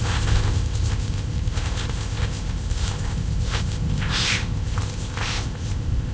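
Soft, intermittent rustling of plastic deco mesh as ruffles are scrunched and tucked into a wreath, over a low steady hum.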